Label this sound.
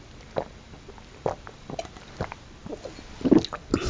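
swallowing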